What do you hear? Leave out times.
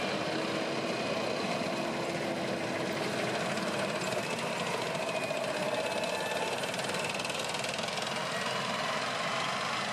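Column of M1 Abrams tanks driving past: the steady whine of their gas-turbine engines over the noise of the tracks on the road.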